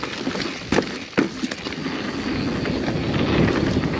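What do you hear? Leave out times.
Mountain bike riding fast down a dirt trail: a steady rush of tyre and wind noise, broken by sharp knocks and rattles as the bike hits bumps.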